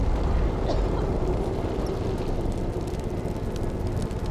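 Steady low rumble lingering after an explosion.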